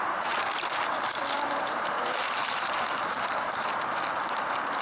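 Plastic snack containers and bags being packed away: irregular crackling, rustling and light clicks.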